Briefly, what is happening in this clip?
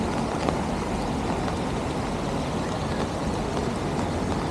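Steady city street noise: a continuous hiss with a few faint ticks.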